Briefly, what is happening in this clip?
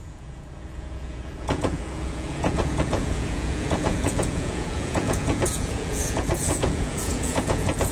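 Czech Railways class 680 Pendolino electric train passing close by.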